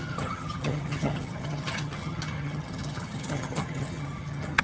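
Electric train sound: a steady low hum with scattered clicks and knocks.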